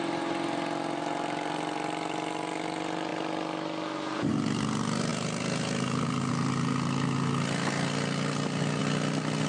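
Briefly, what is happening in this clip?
Harley-Davidson V-twin motorcycle exhausts at cruising speed in three cut-together clips: a custom Softail Deluxe.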